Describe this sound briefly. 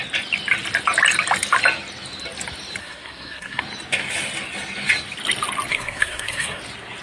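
A few sharp chops of a billhook blade through goat head into a wooden log.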